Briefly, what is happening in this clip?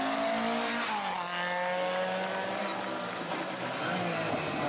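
Rally car engine revving hard, its pitch climbing and dropping sharply several times as the driver shifts gear or lifts.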